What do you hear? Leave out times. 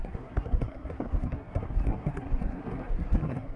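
Footsteps of a person walking on wet beach sand, a run of soft thuds over a steady low rumble and a wash of beach noise.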